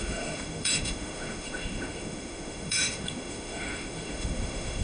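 Two sharp clinks about two seconds apart: a metal fork striking a plate.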